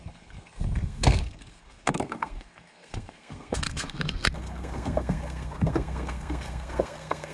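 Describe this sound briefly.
A few sharp knocks and thumps of gear on a bass boat's deck.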